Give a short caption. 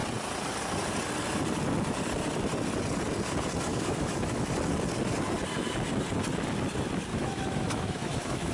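Kart engine running hard on track.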